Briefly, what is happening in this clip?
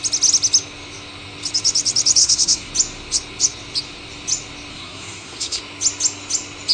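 Male purple sunbird singing: a fast run of high, thin chips and sweeping notes, broken by rapid buzzy trills.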